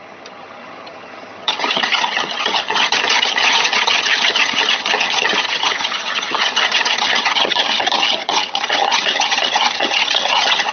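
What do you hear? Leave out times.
A spoon stirring and scraping quickly around a mixing bowl, working a thick miso dressing.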